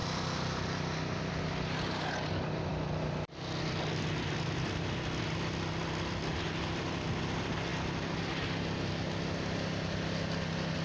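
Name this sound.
motorcycle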